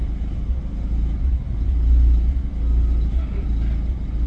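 Outdoor background noise: a low, uneven rumble with a faint hiss above it.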